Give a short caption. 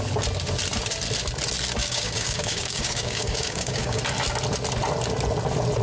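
Pot of pork sinigang broth at a rolling boil, bubbling and crackling steadily, over a constant low hum.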